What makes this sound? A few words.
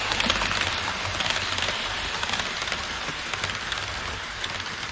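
model train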